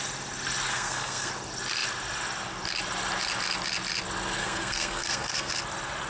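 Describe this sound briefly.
Diamond DA42 twin-propeller light aircraft's engines running with a steady drone that grows louder as it rolls along the runway. A camera shutter clicks a few times.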